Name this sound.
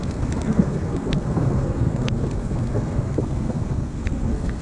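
thunderstorm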